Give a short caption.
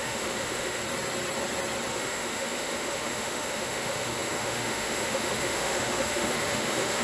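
Logan 922 metal lathe running steadily with the spindle turning while its tool takes a roughing cut along a shaft: a constant motor and drive hum with a faint cutting hiss, shifting slightly in level a few times.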